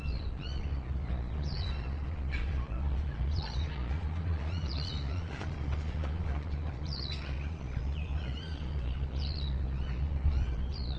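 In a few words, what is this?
bird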